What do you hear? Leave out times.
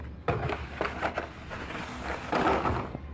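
Carded Hot Wheels cars, cardboard backers with plastic blisters, rustling and clicking against each other and the cardboard case as they are handled and pulled out of the box.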